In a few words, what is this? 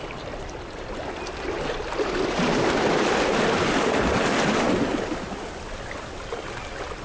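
waves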